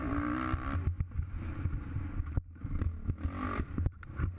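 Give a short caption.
ATV engine revving hard over a rough dirt trail, its pitch rising and falling repeatedly with the throttle. Rattling and knocks from the bumps run through it.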